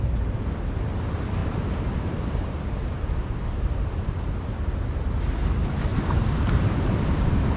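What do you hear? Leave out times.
Small waves breaking and washing up a sandy beach.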